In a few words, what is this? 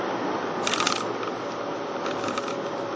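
car interior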